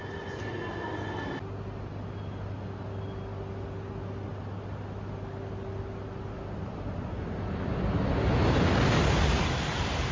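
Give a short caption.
An E5-series Hayabusa shinkansen, coupled with a Komachi, running through the station at speed without stopping.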